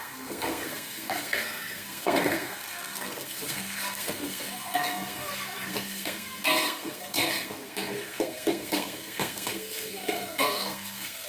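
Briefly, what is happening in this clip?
Metal spatula scraping and clacking against a wok as rice is stir-fried with egg and chili paste, with the oil sizzling underneath.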